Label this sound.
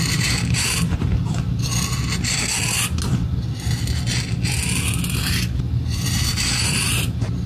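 knife cutting rubber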